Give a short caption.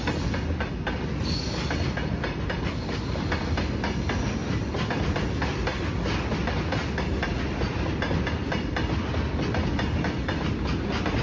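Indian Railways goods train of petrol tank wagons running on the track, its wheels clattering steadily over the rail joints.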